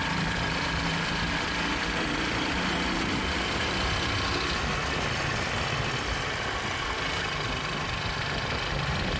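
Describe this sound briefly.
Motorcycle engine running steadily as the bike rides along a road.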